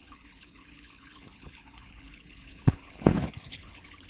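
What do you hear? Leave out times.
Double-cascade aquarium filter pouring its outflow into the tank: a steady splashing trickle with air bubbling. The filter is freshly cleaned and throwing more water.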